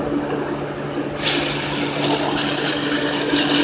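Tissue paper and a paper gift bag rustling as someone digs into the bag, starting about a second in and running on, over a steady low hum.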